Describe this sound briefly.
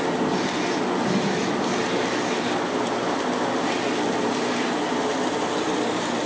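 Steady, loud machinery drone of a trawler's deck, with light rattling and clanking over it as the catch is emptied from the net.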